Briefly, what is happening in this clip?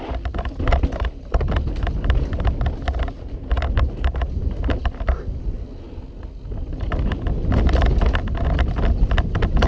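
Wind rushing over a head-mounted camera's microphone as a Specialized Enduro Expert mountain bike descends a dirt trail at speed, with tyre rumble and rapid rattles and knocks from the chain and frame over the bumps.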